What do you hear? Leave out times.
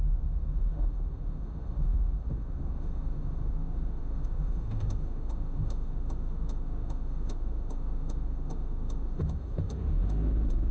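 Interior rumble of a car being driven.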